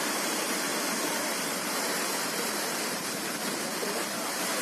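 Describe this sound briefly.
Athirapally Falls, a large waterfall plunging down a rock face into its pool: a steady, even rush of falling water.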